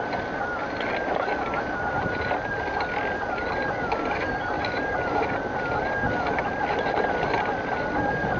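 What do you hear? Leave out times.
Riding noise from a bicycle heard at the handlebar-mounted camera: rumble of tyres on the path and brick paving, with small rattles and clicks, and a thin steady whine that wavers a little in pitch throughout.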